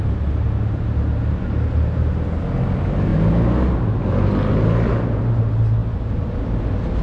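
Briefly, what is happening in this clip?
Road traffic.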